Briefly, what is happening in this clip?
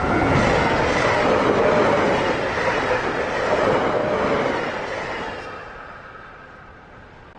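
JR Hokkaido 733 series 3000 electric train passing through the station at speed.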